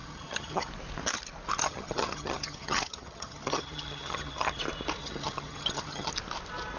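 Close-miked eating: chewing of soft dal khichdi with repeated sharp crunches as a crisp papad is bitten.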